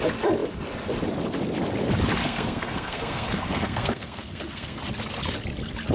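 Wind buffeting the microphone and water rushing and splashing along the hull of a small sailing dinghy under way in choppy water, rising and falling in irregular gusts with a few brief sharp splashes.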